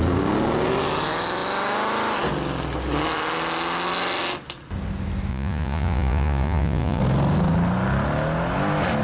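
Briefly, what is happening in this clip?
Modified car engine accelerating hard.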